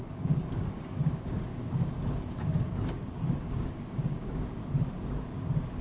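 Road and wind noise inside an electric car's cabin at highway speed, with a regular low thump repeating about every three-quarters of a second, starting suddenly right at the start.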